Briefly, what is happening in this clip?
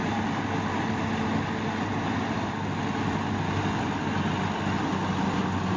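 Massey Ferguson 385 tractor's diesel engine running steadily under load together with the PTO-driven straw chopper it powers, chopping stubble and blowing it into a trailer: one dense, even machine noise with no breaks.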